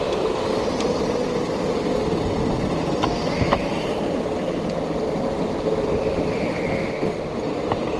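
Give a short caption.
Go-kart running at speed around an indoor track: a steady motor hum that shifts a little in pitch through the corners, with chassis and tyre noise and a few sharp ticks.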